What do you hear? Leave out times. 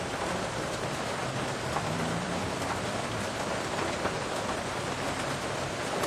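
Steady rain falling, an even hiss, with now and then a sharper tick of a drop landing close by.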